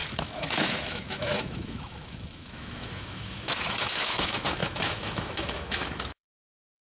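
BMX bike on concrete: sharp clacks of pegs and tyres striking a ledge, then a rapid cluster of clattering knocks as the rider and bike crash onto the pavement. The sound cuts to silence near the end.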